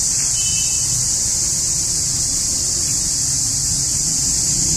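Motorcycle running steadily while being ridden, a low engine rumble under a constant high hiss.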